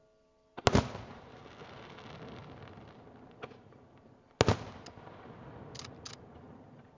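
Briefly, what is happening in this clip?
Aerial firework shells bursting one at a time.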